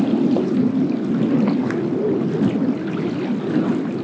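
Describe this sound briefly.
Steady wind rumbling on the microphone with rain and water at the shore, with faint scattered ticks through it.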